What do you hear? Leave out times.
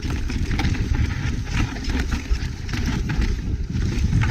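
Mountain bike rolling down a dirt singletrack strewn with dry leaves: a steady low rumble from the tyres and the ride, broken by frequent short clicks and rattles from the bike as it goes over bumps.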